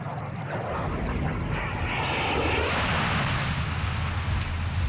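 Iskander-M missile warhead exploding on its target: a rush of noise builds about two seconds in, then a loud blast at about three seconds that trails off into a deep rumble.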